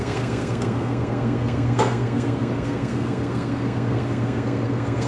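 Steady low machine hum filling the kitchen, with two light clicks of dishes being handled, about two seconds in and near the end.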